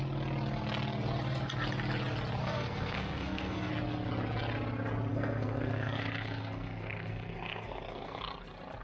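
Low-flying propeller fighter plane passing overhead, its engine drone steady and loud at first. The pitch drops as it goes by, and the sound fades toward the end.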